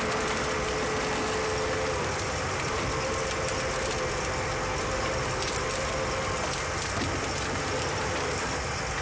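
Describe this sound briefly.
Excavator running steadily and driving a U.S. Pride HF-800 cone splitter as the cone bores into and splits large logs.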